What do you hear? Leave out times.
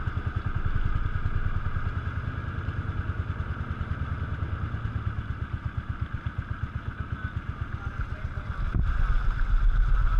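Engine of a motorised outrigger boat (bangka) running steadily while the boat cruises.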